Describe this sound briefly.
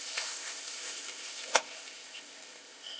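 Seafood stir-frying in a frying pan: a steady sizzle with irregular clacks and scrapes of a metal spatula against the pan.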